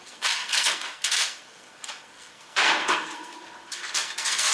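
Handling noises as a foil-covered glass baking dish is lifted off the stovetop and put into the oven: short rustling and scraping, then a sharp metallic clank about three seconds in that rings briefly, from the oven door and rack.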